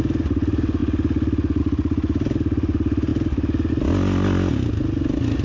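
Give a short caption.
Yamaha Raptor 700 quad's single-cylinder four-stroke engine running steadily as it is ridden over dirt. The revs rise and fall with the throttle, with several sharper surges along the way.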